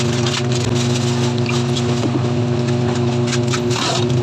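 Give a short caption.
Coconut milk pattering and dripping from a plastic strainer of squeezed grated coconut into a bowl. Light clicks of plastic strainer and bowls being handled run through it, over a steady low hum.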